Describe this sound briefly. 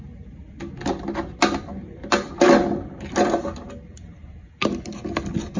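Glass mason jar and its metal screw-band lid clicking and scraping as the lid is set on and screwed down.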